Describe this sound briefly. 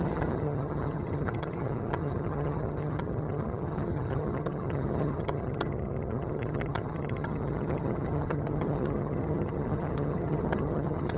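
Bicycle in motion with wind on the microphone and many small clicks throughout from the bike's drivetrain, which sounds like a bucket of bolts: the bottom bracket is shot and the rear sprocket and chain are worn.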